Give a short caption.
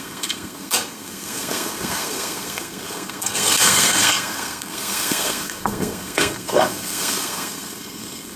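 Clinks and knocks of cookware being handled: a steel pan and a cup set down on a wooden board.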